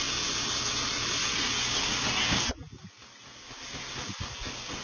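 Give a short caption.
Shower spray running, a steady loud hiss of water.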